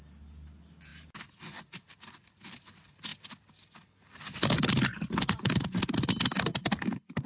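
Recording-device handling noise: scattered light clicks, then from a little past halfway a loud, dense scraping and rubbing as the phone is handled against its microphone.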